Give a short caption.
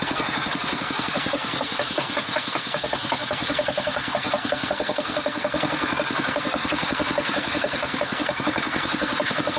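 Diesel engine driving a circular saw bench, running steadily with a fast, regular knocking beat, while the spinning blade rips through a length of waru wood.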